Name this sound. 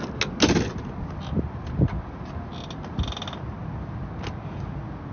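car door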